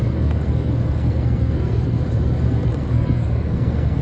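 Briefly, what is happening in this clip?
Old TempStar R22 air-conditioner condensing unit running with a steady low hum from its compressor and fan.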